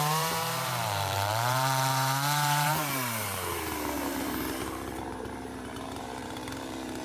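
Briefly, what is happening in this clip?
Two-stroke petrol chainsaw cutting through a felled log at full throttle, its engine pitch sagging several times as the chain bogs in the wood.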